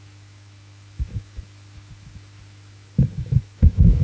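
Soft, dull thumps and knocks of a plastic set square being handled and laid down on a drawing sheet taped to a wooden desk: a couple of light bumps about a second in, then a quick cluster of louder knocks near the end, over a faint steady hum.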